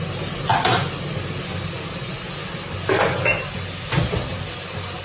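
Metal cookware clattering as a pressure cooker's lid and pot are handled on a gas stovetop. There is a sharp clank about a second in, a few knocks between three and four seconds, and one more near the end, over a steady low hum.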